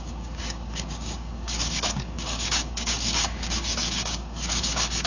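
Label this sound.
nail file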